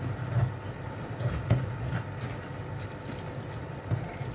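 Hand-cranked stainless-steel food mill turning through fresh tomato pulp and pressing it through the sieve, with a few light clicks of the blade on the metal.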